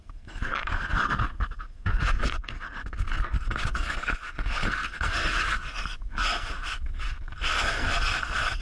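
A man breathing heavily close to the microphone while crawling through loose attic insulation, with rustling and scraping of the insulation against the camera and knocks of handling noise.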